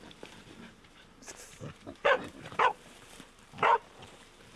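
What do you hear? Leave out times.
Young pig dogs barking in short bursts while bailing a young boar. The barks come in clusters with quiet gaps.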